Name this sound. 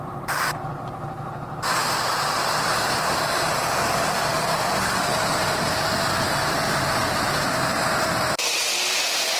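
spray gun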